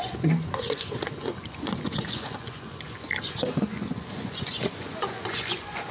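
Wood fire crackling, with irregular sharp pops and clicks from the burning logs, the loudest a little past halfway.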